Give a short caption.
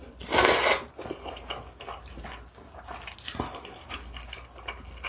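A person slurping spicy instant ramen noodles in a series of short, loud slurps, with quieter chewing between them.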